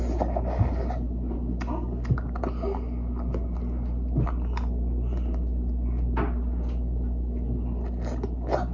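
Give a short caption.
Soft, scattered eating noises: lychee jelly being sucked and chewed from a small plastic cup, with light plastic crinkles and clicks. A steady low hum runs underneath.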